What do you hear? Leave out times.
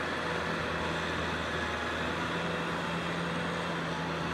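Kubota M6040 tractor's diesel engine running steadily under load as its wheels churn through flooded mud and water.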